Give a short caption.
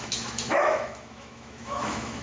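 Dogs at play, giving about six short barks scattered through, play barks among wrestling dogs.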